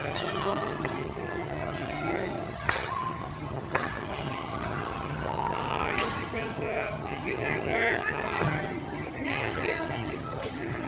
Soundscapes > Urban
Dutch hockey girls being trained by a male coach. Recorded in the afternoon with an iPhone 16 in stereo.